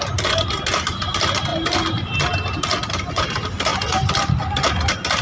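Outdoor gym elliptical cross-trainer clicking and knocking at its metal pivots as a child pumps the pedals and handles, a quick irregular run of clicks.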